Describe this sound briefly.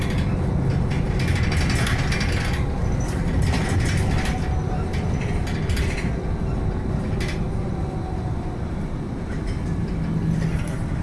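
Cabin noise of a bus rapid transit bus on the move: a steady low rumble from the drivetrain and road, with frequent clicking and rattling from the bus's interior fittings.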